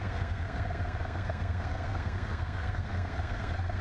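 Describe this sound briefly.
Mil Mi-24 attack helicopter in flight, heard from a camera on its own airframe.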